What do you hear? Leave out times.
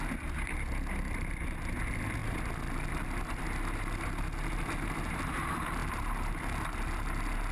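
Briggs & Stratton kart engine running under racing load, recorded onboard, with wind rushing over the microphone. The engine note climbs and holds strong down the straight.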